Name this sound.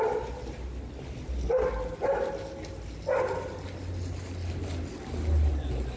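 dog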